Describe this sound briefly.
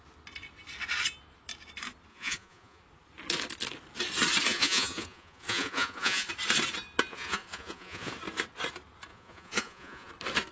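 Thin stainless-steel plates of a Skotti folding grill clinking and scraping against each other as they are slotted together: irregular sharp clicks with a few longer sliding scrapes.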